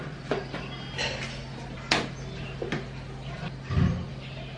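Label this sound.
blender jar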